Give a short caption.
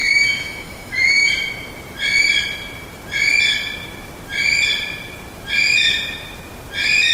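Kiwi calling.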